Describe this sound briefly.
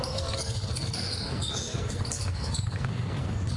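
Basketball game on a hardwood court: the ball bouncing and sneakers squeaking in short high chirps as players cut and stop, over a steady low hall rumble.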